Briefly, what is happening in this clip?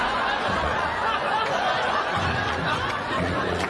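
A crowd of many voices laughing and chattering together in a steady, dense din.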